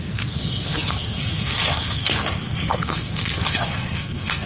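Steady high-pitched insect drone, with scattered short chirps and clicks. Near the end come louder splashes of rubber boots wading in shallow water.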